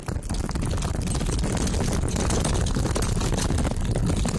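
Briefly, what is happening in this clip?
Wind rushing over the microphone and the rattle of a mountain bike descending fast over a rocky dirt trail, a loud steady rush.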